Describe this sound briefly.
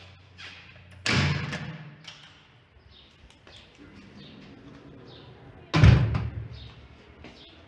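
Footsteps on a tiled floor and metal-framed glass doors being pushed open and swinging shut.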